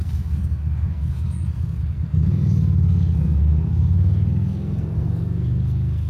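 A steady low engine rumble that gets louder about two and a half seconds in.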